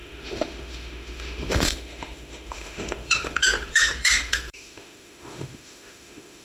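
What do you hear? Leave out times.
A dog chewing a plush penguin toy and making its squeaker squeak: one loud squeak.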